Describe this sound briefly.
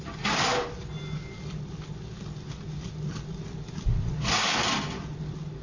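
Hand whisk beating thick cake batter in a glass bowl.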